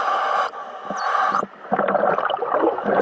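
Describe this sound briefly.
A diver breathing through a scuba regulator underwater.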